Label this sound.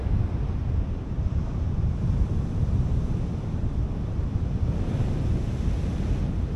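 ocean surf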